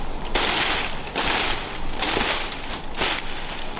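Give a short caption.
English ivy vines being torn and stripped from a tree trunk.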